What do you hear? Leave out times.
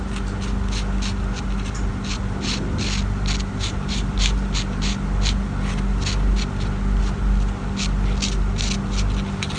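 Paint marker tip tapping and scraping on a hard resin mask: many small dry clicks throughout, with a few louder taps, over a steady low hum.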